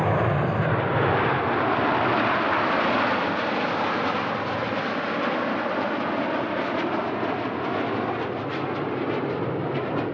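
Jet noise from Red Arrows BAE Hawk T1 jets flying the display, loudest at first and slowly easing off.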